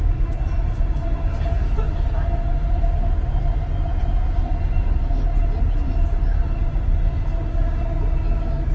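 Dubai Metro Red Line train running at speed on elevated track, heard from inside the cabin: a steady low rumble with a faint steady whine over it.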